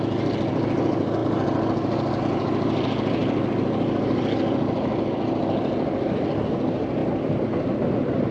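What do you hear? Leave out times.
Passenger train running past: a steady rumble of carriages on the rails with the steady low drone of a diesel locomotive's engine.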